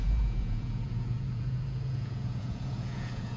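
A vehicle driving slowly, with a steady low engine hum and road rumble.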